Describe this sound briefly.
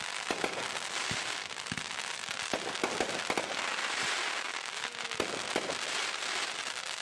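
Consumer 1.4G aerial fireworks going off: a dozen or so sharp reports at uneven intervals, with a continuous hiss between them.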